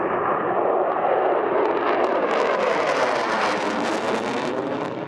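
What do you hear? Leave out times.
Jet fighter flying past overhead. The loud jet noise swells and slowly fades, with a sweeping, swirling change in tone as it passes.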